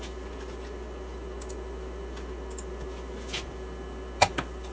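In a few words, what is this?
cable connectors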